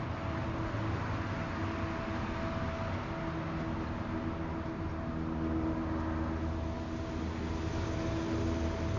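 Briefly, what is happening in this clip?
City street traffic.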